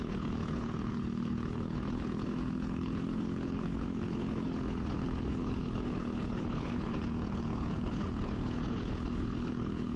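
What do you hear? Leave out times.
Briggs & Stratton single-cylinder four-stroke kart engine running steadily, its pitch rising and falling only slightly.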